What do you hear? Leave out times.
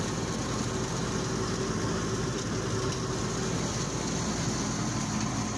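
Belt-driven threshing machine and its engine running steadily while threshing mung bean plants, a continuous mechanical drone with a hiss of threshed material.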